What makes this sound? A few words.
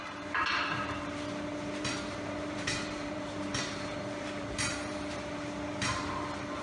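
power hammer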